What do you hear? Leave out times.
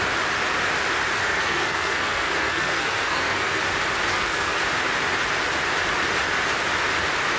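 Heavy rain falling on a metal roof, heard from underneath as a loud, steady, unbroken hiss.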